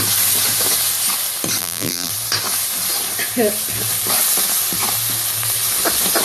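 Onion-garlic masala sizzling steadily in hot oil in a metal kadhai, with a flat metal spatula scraping and tapping against the pan at irregular moments as it is stirred. This is the masala at the bhuna stage, just starting to fry.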